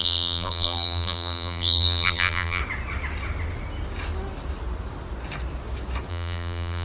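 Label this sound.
bird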